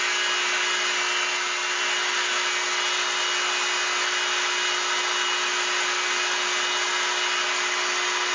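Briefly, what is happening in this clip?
Proxxon MF 70 micro milling machine running under CNC control, its spindle driving an end mill through an aluminium bar. It gives a steady, unchanging hum with an even hiss of cutting over it.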